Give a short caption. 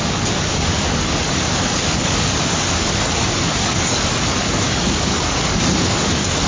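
Heavy downpour of a summer thunderstorm, a dense steady hiss of rain hammering the courtyard.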